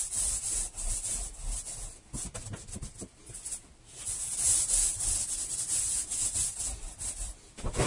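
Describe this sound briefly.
Fine paint roller rolling emulsion onto a smooth plaster wall in repeated strokes, each pass a high hiss.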